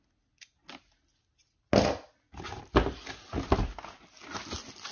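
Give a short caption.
Clear plastic shrink-wrap being torn and peeled off a cardboard box by hand, crinkling in a series of noisy bursts.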